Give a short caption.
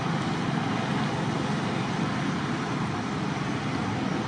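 Steady hum of distant road traffic, an even noise that holds the same level throughout.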